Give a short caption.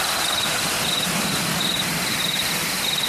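Forest ambience.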